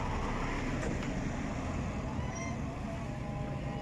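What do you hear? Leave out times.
Steady low outdoor background rumble.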